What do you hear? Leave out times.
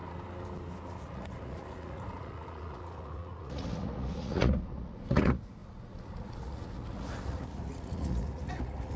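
Two-stroke outboard motor on a small wooden boat running steadily under way with a constant drone.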